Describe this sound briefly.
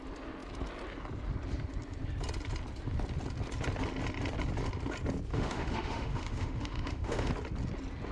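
Mountain bike riding fast down a loose dirt trail, heard from a camera on the rider: wind rumbling on the microphone, tyres rolling over the dirt and the bike rattling and knocking over bumps.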